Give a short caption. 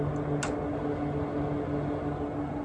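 Cooling fans of a Goldshell HS3SE Handshake ASIC miner running with a steady hum.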